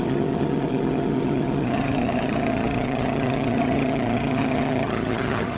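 Small outboard motor on an inflatable dinghy running steadily under way. Its pitch jumps abruptly to a different note about one and a half seconds in, and near the end the engine tone gives way to more rushing water and wind noise.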